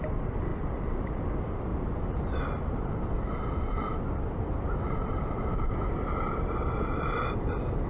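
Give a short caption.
Can of computer duster held upside down, spraying liquid difluoroethane into a test tube.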